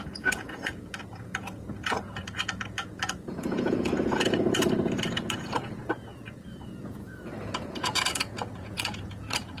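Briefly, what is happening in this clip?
Irregular metallic clicks and ticks from a Mamod tinplate model steam traction engine as it is handled and its wheels and flywheel are turned by hand.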